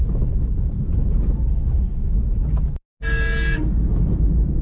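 Steady engine and road rumble heard inside a moving van's cabin. Just after a short cut about three seconds in, a vehicle horn sounds once, for about half a second.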